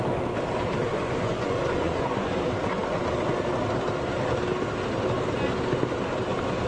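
Miniature ride-on train running along its track, heard from a seat in an open passenger car: a steady rumble of wheels on rail and the train's drive.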